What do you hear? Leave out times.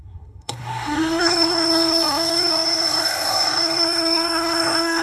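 Built-in electric air pump of a King Koil queen air bed switched on with a click, spinning up quickly to a steady hum as it blows air.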